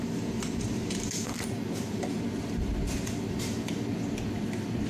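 Scattered light metallic clicks and taps of tools and small engine parts being handled as fuel injectors are fitted by hand, loudest a quick cluster about a second in. A steady low hum underlies them.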